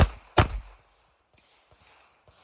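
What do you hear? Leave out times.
Pistol shots.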